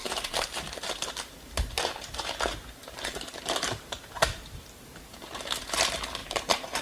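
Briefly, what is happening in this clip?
Foil wrapper of a trading-card pack crinkling and tearing as it is pulled open by hand, in short bursts.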